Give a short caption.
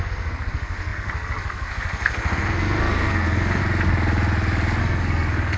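Motorcycle engine running under way, a steady low rumble with a regular pulse.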